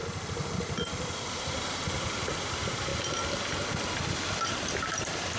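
Lager being poured from a can into a tilted glass: a faint, steady pour with a few light clicks.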